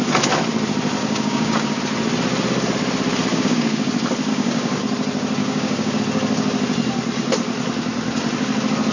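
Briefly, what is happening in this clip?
4x4 off-road vehicle engine running steadily under load, its revs rising and falling.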